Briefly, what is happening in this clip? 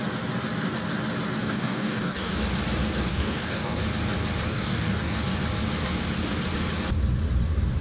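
Hot rod's flathead V8 engine idling steadily. It is heard through three phone recordings in turn.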